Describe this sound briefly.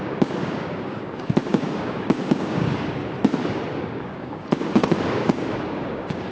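Fireworks display.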